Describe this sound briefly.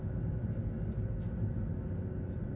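Steady low rumble of a moving vehicle, with a faint steady hum above it and a few light ticks.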